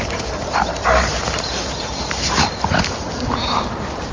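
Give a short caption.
Two big dogs play-fighting, heard faintly: scattered short growls and huffs, and their paws thudding and rustling through long grass.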